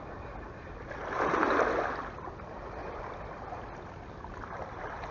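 Sea water lapping and washing against a rock seawall, with a louder splashing wash about one and a half seconds in.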